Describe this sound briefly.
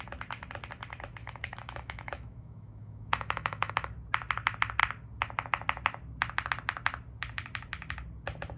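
Fast, continuous typing on a Leobog Hi75 mechanical keyboard with stock MMD Vivian switches, Cherry-profile PBT keycaps and full foam, giving a thocky clack.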